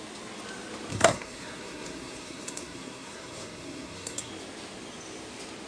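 A single sharp knock about a second in, then a few faint clicks, over a steady low hum.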